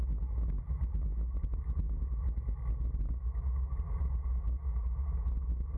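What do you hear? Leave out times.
Strong wind buffeting on the camera microphone during a fast downhill ride, a steady low rumble with the hiss of tyres on asphalt underneath.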